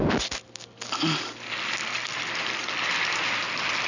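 A loud clatter, then a rattling rumble that builds steadily: small die-cast toy trains rolling along a wooden toy track.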